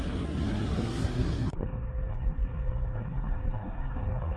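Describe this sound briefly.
Ocean swell breaking against a sandstone rock ledge: a steady wash of surf and spray, with wind rumbling on the microphone.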